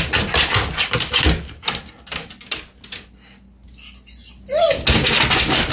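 A Rottweiler's claws scratching and clicking rapidly on a linoleum floor as it paws and stamps at a laser dot, in two bouts with a quieter pause between them. A short dog whine comes near the end of the pause.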